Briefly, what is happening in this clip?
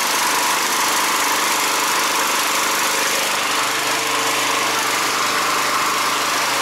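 Small petrol engine of a cart-mounted pressure washer running steadily under load, over the constant hiss of the high-pressure water jet.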